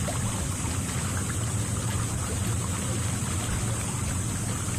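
Seashore ambience: small waves lapping on rocks and sand over a low steady hum, with faint scattered clicks.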